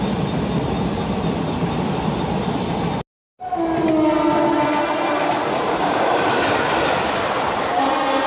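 WAP-4 electric locomotive sounding its horn, one long slightly falling note, as it speeds in with the Dadar–Chennai Egmore superfast express. Its coaches then rush past with wheel clatter, and a second short horn note comes near the end. Earlier, a steady platform din cuts off abruptly about a third of the way in.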